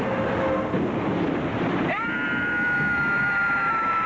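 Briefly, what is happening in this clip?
A loud rushing hiss of the steam or smoke blast from the mutation machine.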